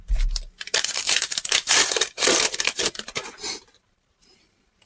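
Trading-card pack wrapper being torn open and crinkled: a rough crackling rip about a second in, with one sharp snap near the middle.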